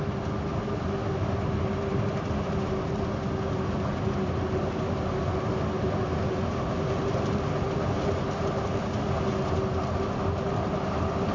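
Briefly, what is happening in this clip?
Claas Jaguar 990 forage harvester chopping maize alongside a Fendt tractor pulling a silage trailer: a steady heavy machine rumble with a loud hiss of crop.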